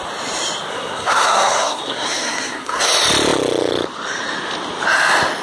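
A person breathing hard while climbing a steep uphill path: four heavy breaths about a second and a half apart, the longest one near the middle.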